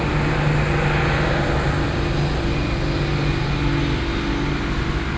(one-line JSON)
{"title": "Zhongshan N. Rd., Zhongshan Dist., Taipei City - Aircraft flying over", "date": "2012-12-09 13:35:00", "latitude": "25.07", "longitude": "121.52", "altitude": "3", "timezone": "Asia/Taipei"}